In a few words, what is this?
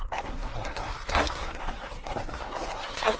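paddle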